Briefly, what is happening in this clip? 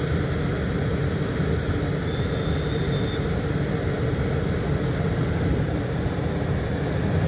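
Diesel locomotive hauling passenger coaches past.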